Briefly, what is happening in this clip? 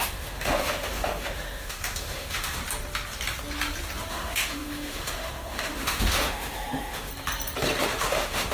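Cardboard supplement boxes being handled, opened and emptied by hand: scattered rustles, crinkles and light clicks of packaging.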